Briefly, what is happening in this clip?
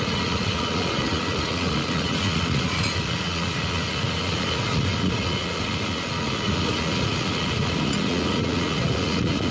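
A machine running steadily with a hum of several even tones over a low rumble, with a few sharp light clicks.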